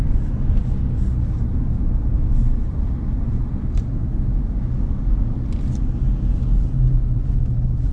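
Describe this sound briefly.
Steady low rumble of a car being driven on city streets: engine and tyre noise.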